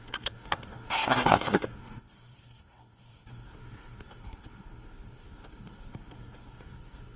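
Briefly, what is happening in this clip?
A camera being grabbed and moved by hand: a few sharp clicks and knocks.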